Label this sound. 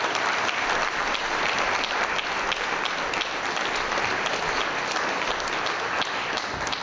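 audience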